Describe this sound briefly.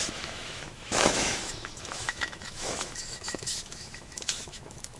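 Small kindling fire just catching in a wood-burning stove with the door open.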